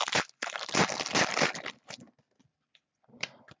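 Foil trading-card pack wrapper crinkling and tearing as it is opened by hand, for about two seconds before it stops.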